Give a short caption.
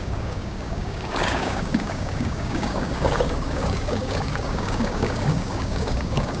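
Kayak paddles dipping into calm seawater, with water trickling off the blades and lapping at the hull; a few stronger strokes stand out now and then.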